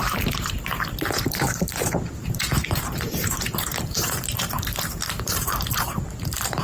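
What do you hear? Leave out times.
A pug chewing pieces of fresh fruit: a faint, irregular run of short chewing clicks and smacks.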